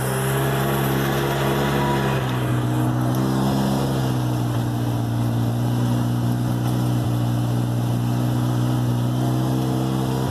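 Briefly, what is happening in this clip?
Side-by-side UTV engine running while under way, heard from the cab: a steady drone that rises and dips in pitch a few times as the throttle changes.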